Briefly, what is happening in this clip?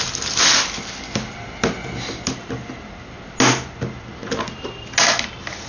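Clear plastic wrap crinkling and tearing as it is pulled off a hard plastic box, with a string of sharp plastic clicks and knocks from the box and its lid.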